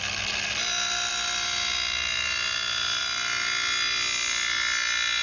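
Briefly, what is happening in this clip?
Angle grinder with a 1500-grit polishing pad running steadily at speed, a continuous motor whine as the pad is worked along a cut tile edge to bevel it into a factory-style edge.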